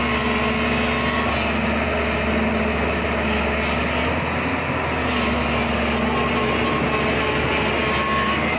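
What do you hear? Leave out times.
JCB crawler excavator's diesel engine running steadily under working load.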